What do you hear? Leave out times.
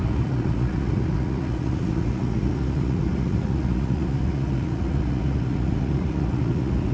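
Boeing 737 cabin noise: engines and rushing air making a steady, even drone, with a faint constant tone above it.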